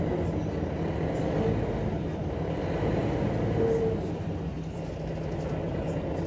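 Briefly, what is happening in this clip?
Cabin sound of a MAN NG313 articulated diesel city bus.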